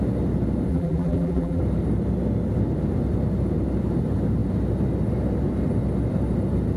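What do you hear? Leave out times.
De Havilland Beaver floatplane's engine and propeller droning steadily in flight, heard from inside the cabin.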